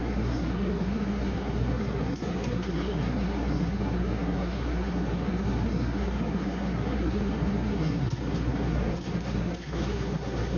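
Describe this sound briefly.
An engine runs steadily at idle with an even hum.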